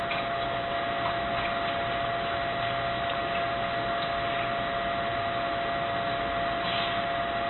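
Steady low electrical hum with a faint constant high tone, and a few faint ticks: room tone.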